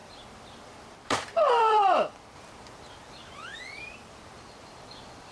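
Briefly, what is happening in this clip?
An obsidian-tipped spear thrust into a cold-rolled steel samurai breastplate.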